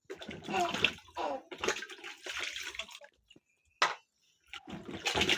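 Peeled potatoes splashing in a plastic bucket of water as hands stir and wash them, in two bouts of splashing with a short pause and a single click in between.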